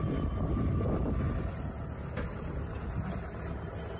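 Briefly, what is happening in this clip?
Tractor engine running as the tractor drives up to a hay bale.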